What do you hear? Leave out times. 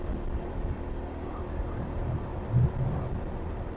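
Motorcycle engine running at a steady cruise.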